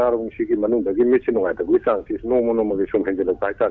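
Speech only: a caller talking continuously over a telephone line, the voice thin and cut off in the highs.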